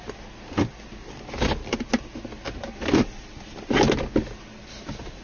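Plastic centre-console trim around a Skoda Octavia's gear selector creaking and clicking as it is pulled loose from its clips. A handful of separate knocks and creaks, the loudest about two and a half and three and a half seconds in.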